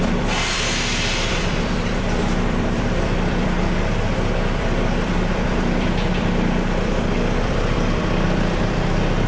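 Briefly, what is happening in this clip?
Cabin sound of a LiAZ 6213.20 articulated city bus under way: the engine and drivetrain run steadily under road noise.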